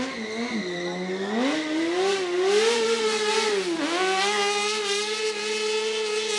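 Racing motorcycle engine revving, its pitch rising and falling several times. About three and a half seconds in it pulls away and then holds a steady high pitch.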